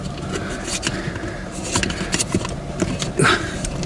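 Scattered plastic clicks and creaks as a suction-cup phone mount is tugged at on a car windshield, its sticky pad holding fast.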